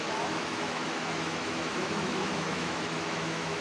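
Steady mechanical hum of a fan-driven machine, several low tones held over an even whir, with faint indistinct voices now and then.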